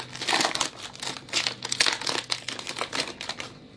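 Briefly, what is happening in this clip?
A Pokémon booster pack's foil wrapper crinkling in rapid, dense crackles as it is torn open by hand.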